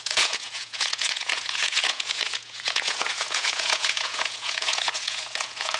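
Yellow padded paper mailer envelope crinkling and crackling as it is handled and opened, with a sharp knock about half a second in.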